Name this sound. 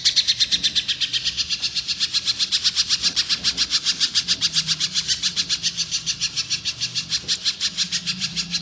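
spiderhunter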